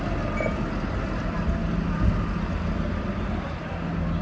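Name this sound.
street traffic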